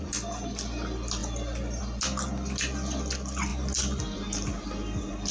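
Close-up mouth sounds of a person chewing food: scattered soft, wet smacks and clicks, then a bite into a fried pork lumpia near the end.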